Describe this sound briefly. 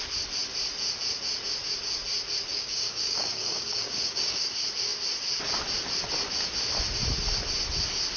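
Insects chirping in a steady, high, evenly pulsing chorus.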